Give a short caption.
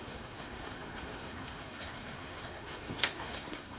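Pen-style aluminium push hand drill boring a micro bit into thin crate plywood: faint, irregular small clicks and tiny high squeaks from the bit cutting and the push mechanism.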